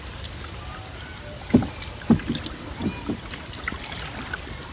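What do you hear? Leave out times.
A small hand-propelled boat moving through shallow floodwater.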